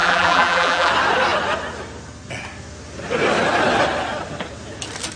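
Studio audience laughing in two waves: the first dies away about one and a half seconds in, and a second swell rises about a second later and fades.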